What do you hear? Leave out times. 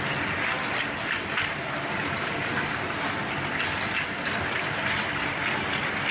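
Glass bottles clinking against one another in short, irregular knocks as they ride a stainless-steel chain conveyor into a bottle washing machine, over the steady running noise of the machinery.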